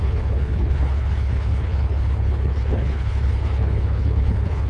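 Motorboat under way: steady wind buffeting on the microphone over the low rumble of the boat moving through the water.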